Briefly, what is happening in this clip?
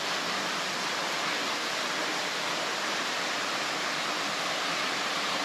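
Steady rush of a waterfall, an even roar of falling water with no breaks.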